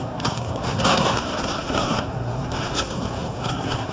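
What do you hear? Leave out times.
Sesame seeds sprinkled by hand onto braided challah dough and a metal baking pan: faint, irregular light crackling and ticks.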